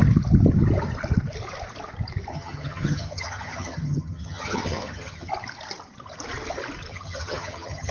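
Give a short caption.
Floodwater sloshing and splashing as someone wades through a strong current.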